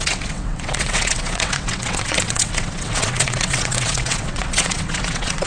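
Thin plastic bag crinkling and crackling as hands squeeze and knead clumped light brown sugar out of it into a plastic tub, with an irregular run of small crackles throughout.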